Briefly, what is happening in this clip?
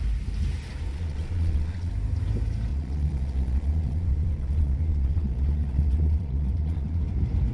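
Steady low rumble of a vehicle driving slowly on a wet dirt road, heard from inside the cabin: engine and tyre noise.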